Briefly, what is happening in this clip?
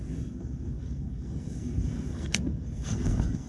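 Spinning reel being cranked to bring in a hooked fish: a steady geared whir, broken by a few sharp clicks and knocks.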